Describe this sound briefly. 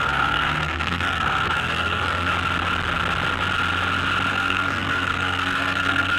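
Yamaha Raptor 250 quad's single-cylinder four-stroke engine running loudly at a fairly steady speed while riding, close to the frame, with a constant high whine above the engine note.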